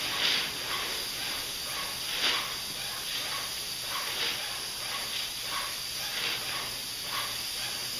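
Paint spray gun hissing steadily as it sprays latex paint onto a wooden column, the hiss swelling and easing in regular pulses.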